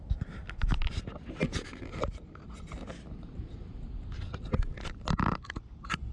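Close-up handling noise: irregular sharp clicks, knocks and scrapes in two bunches, as a hand grips and lifts a just-caught spotted bass by its lower lip.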